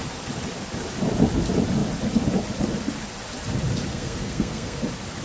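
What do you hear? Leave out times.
Thunderstorm: steady rain falling, with rolling thunder.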